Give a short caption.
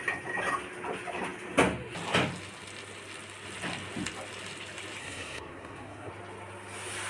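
A metal spatula scraping and knocking against a steel kadai as crab pieces are stirred in hot oil.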